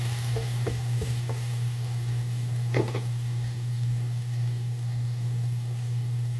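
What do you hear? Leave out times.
Egg frying and sizzling in oil on a griddle pan.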